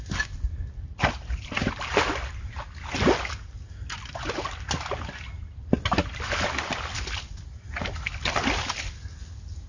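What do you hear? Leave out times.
Shallow creek water sloshing and splashing in irregular bursts, with short lulls in between.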